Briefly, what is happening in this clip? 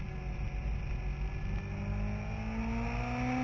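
Motorcycle engine pulling in gear.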